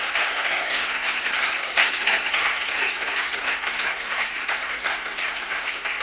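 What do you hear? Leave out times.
A small audience applauding, the clapping slowly dying down.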